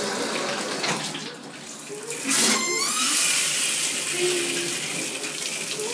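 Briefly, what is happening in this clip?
Water running steadily from a tap into a bath.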